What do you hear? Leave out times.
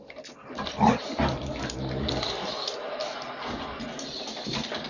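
A small Staffordshire bull terrier and larger dogs play-fighting.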